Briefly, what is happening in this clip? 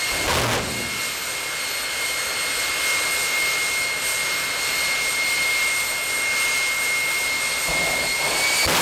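General Electric J79 afterburning turbojet in a jet truck, running with a steady high turbine whine.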